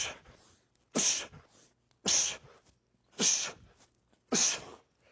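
Five sharp, forceful exhalations, about one a second, one on each push of a knee push-up.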